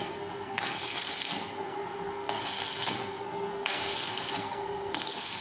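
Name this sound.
arc welder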